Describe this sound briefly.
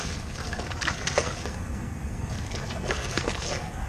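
A hooked redfish (red drum) splashing and thrashing at the surface beside a kayak as it is brought to the landing net: irregular small splashes and sloshing water.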